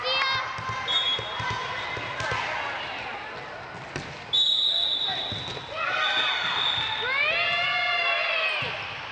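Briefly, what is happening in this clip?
Volleyball game sounds in a large gym hall: sneakers squeaking on the sport court, the ball being struck, and players' and spectators' voices.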